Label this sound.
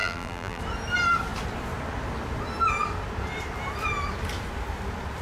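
kitten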